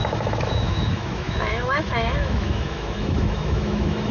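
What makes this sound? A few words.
traffic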